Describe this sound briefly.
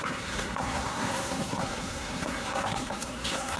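Wooden spatula stirring whole peeled potatoes in a metal saucepan, with frequent knocks and scrapes against the pot, over a steady sizzle of the frying tomato sauce.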